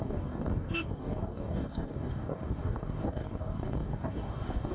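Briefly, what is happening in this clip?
Royal Enfield Hunter 350's single-cylinder engine running under way through its stock exhaust, steady throughout. Three short horn beeps from traffic sound over it.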